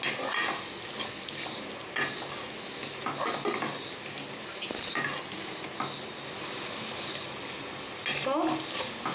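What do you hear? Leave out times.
A wooden spatula stirs and scrapes spices frying in oil in an aluminium pressure-cooker pot, with irregular scrapes and knocks against the metal and a light sizzle underneath. This is the masala, chilli powder and biryani masala, being sautéed into the onion-tomato base.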